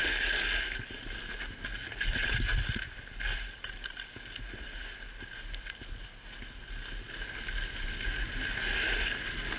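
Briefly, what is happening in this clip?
Snowboard sliding and carving on packed, groomed snow: a steady scraping hiss of the base and edges that swells and eases through the turns, with wind on the microphone.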